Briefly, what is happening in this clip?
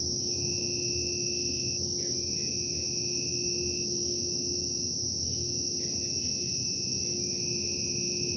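Steady low machine hum and rumble, which the recordist calls industrial production noise, under a continuous high insect trill.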